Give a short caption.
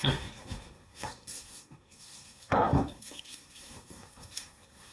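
Rolling pin working a ball of yeast dough on a floured work surface.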